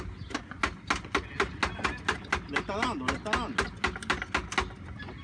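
A stick knocking rapidly on metal under the car, about three strikes a second, stopping near the end: the motor is being beaten to get the broken-down car to start.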